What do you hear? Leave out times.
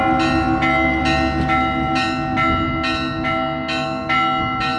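Orthodox church bells ringing a peal: a rapid, regular run of small bell strokes over steadily ringing tones.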